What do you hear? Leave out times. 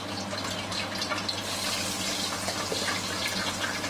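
Salted eggplant slices sizzling and crackling as they fry in hot oil.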